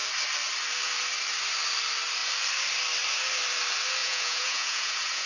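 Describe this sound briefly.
A small power tool running steadily with a hissing whir and a faint wavering hum.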